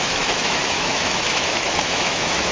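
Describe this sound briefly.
Hailstorm: small hailstones and rain pelting clay roof tiles and a flooded street, a loud, dense, steady hiss and patter.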